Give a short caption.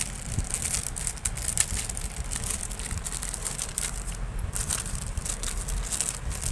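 Packaging being handled: a plastic jewellery packet crinkling and rustling in irregular crackles, over a low rumble of handling noise.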